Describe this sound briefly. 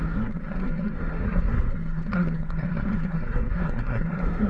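Datsun 260Z/280Z race car's straight-six engine under load at track speed, heard from inside the stripped, caged cabin. The revs climb and drop back several times as the car is driven.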